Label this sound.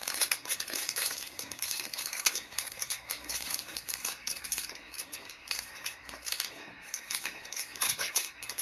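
plastic wrapper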